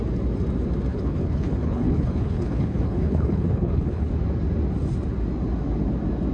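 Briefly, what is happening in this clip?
Automatic tunnel car wash machinery heard from inside the car's cabin: a steady, loud, deep rumbling roar.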